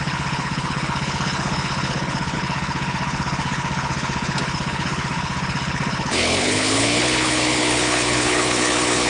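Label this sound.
sawmill engine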